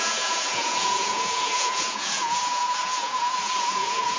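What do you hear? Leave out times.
A Brillo steel-wool soap pad scrubbed back and forth over a rusty steel car body panel wet with vinegar water.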